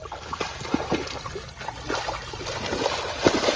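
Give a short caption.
Splashing and sloshing of shallow muddy water as a person wades and grabs at fish with bare hands.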